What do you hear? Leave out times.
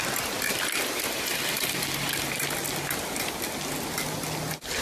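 Bicycle tyres rolling over a gravel and leaf-covered dirt trail: faint, irregular crackling and small clicks.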